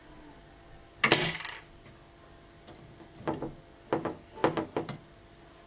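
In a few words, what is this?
bird trap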